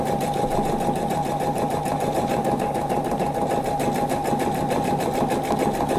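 Pfaff Expression 710 sewing machine running steadily as it stitches a programmed decorative lettering pattern with its 2A foot: a fast, even patter of needle strokes over a steady motor tone.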